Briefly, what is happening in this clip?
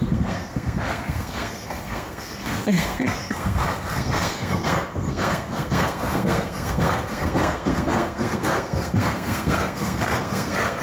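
Hoofbeats of a thoroughbred horse cantering on the dirt footing of an indoor arena, a steady run of hoof strikes that grows louder and softer as the horse passes.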